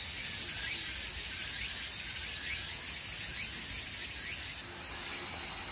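Steady high-pitched drone of insects, with faint short rising chirps every second or so that die away about four seconds in.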